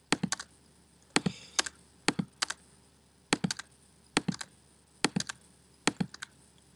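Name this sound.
computer keyboard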